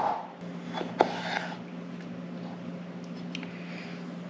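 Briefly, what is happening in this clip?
Chef's knife slicing button mushrooms and cherry tomatoes on a wooden cutting board.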